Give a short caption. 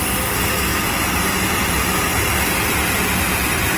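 Jet engine of a jet-powered pickup truck running loud and steady on the drag strip's starting line.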